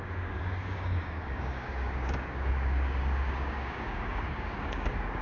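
Steady outdoor background noise with a low rumble, like road traffic, and a few faint ticks near the end.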